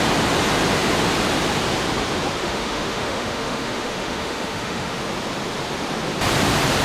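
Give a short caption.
Steady rushing roar of Burney Falls, a tall waterfall pouring into a gorge. Its loudness jumps up and down suddenly a few times.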